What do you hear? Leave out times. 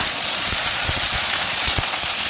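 Chunks of potato, green banana, brinjal and pointed gourd sizzling steadily in hot oil in an aluminium kadai as they are stirred with a spatula.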